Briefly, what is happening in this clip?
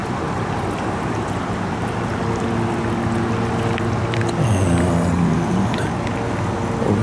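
Garden hose spraying water in a steady hiss.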